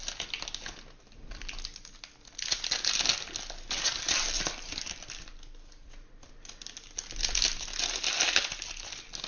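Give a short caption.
Foil trading-card pack wrappers being torn open and crinkled by hand.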